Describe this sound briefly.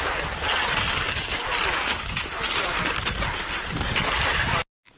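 Strong wind buffeting a phone's microphone.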